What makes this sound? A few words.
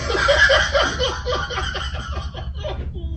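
laughter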